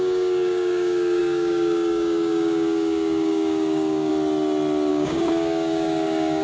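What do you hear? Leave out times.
BMW S 1000 R's inline-four engine running through a Pro-Race GP-R2R slip-on silencer, holding revs that slowly sink in pitch.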